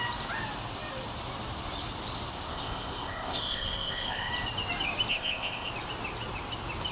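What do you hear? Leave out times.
Birds chirping in a backyard garden over a steady outdoor background: a few short separate calls.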